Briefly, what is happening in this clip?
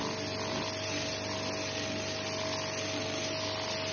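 High-pressure washer running steadily: a water jet hissing against the stainless steel plates of a plate heat exchanger, with the washer pump's hum underneath.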